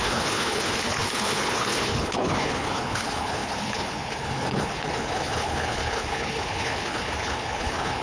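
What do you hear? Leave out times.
2009 Dodge Ram's 5.7-litre Hemi V8 idling steadily and quietly.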